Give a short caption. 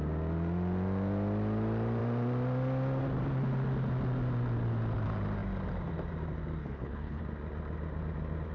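Sport motorcycle engine running at road speed over a heavy rush of wind.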